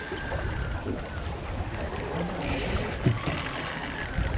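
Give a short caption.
Water and wind noise around a boat on a river.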